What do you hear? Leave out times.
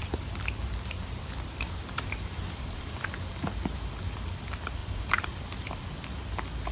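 Domestic cat licking its paw while grooming.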